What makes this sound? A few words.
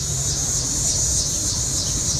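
insects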